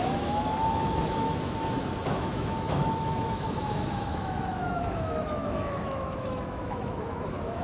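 Ambulance siren wailing slowly. It rises to a high note, holds it for a few seconds, slides down slowly, then rises again and holds near the end, over a steady hum of city traffic.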